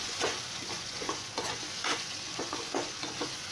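Chicken pieces frying in a non-stick pan with a steady sizzle, while a steel spoon stirs them, clinking and scraping against the pan about five times at irregular intervals.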